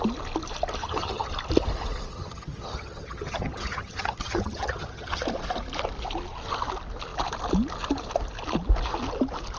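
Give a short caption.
Light, irregular water plops and gurgles at the surface of calm water.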